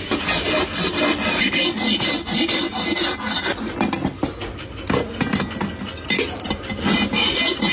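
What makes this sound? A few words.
metal file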